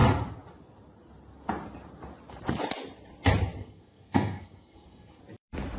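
Six dull knocks or thumps at irregular spacing, two of them close together near the middle. Near the end they give way to a steadier rustling noise.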